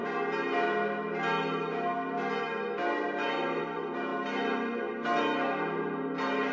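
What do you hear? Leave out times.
Four steel church bells cast by the Böhler works in Kapfenberg, swinging together in a full peal.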